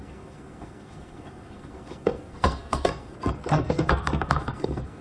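Handling noise as a dummy rifle grenade and kit are pushed into the compartments of a canvas grenade-launcher pouch: a quick run of knocks and clunks, starting about two seconds in.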